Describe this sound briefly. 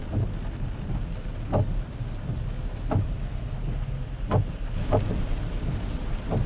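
Car driving through heavy rain: rain falling on the car over a steady low road and engine rumble.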